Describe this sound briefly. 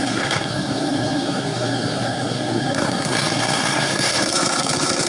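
Disc sander running with a steady motor hum while a small 3/8-inch plywood leg piece is pressed against the sanding disc. The scratchy sanding noise rises and falls as the edge is worked against the disc.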